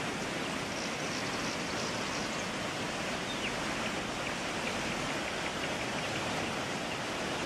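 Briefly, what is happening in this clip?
Waterfall rushing: a loud, steady roar of falling water, with a few faint high chirps now and then.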